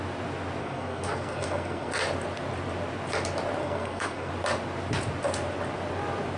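A kitten batting the balls in a plastic tower-of-tracks cat toy: a string of irregular plastic clicks and clatters, the loudest about two seconds in, over a steady hiss.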